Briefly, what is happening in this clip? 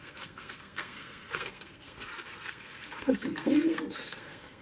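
Paper handling: a paper cut-out being slid and pressed into slits in a photo page, with light rustles and small taps of fingers on paper.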